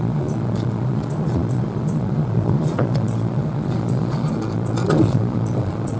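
Kittens playing: scattered light clicks and small rattles from paws and claws on a plastic ball-track toy and a wire crate, with a sharper rattle near the end.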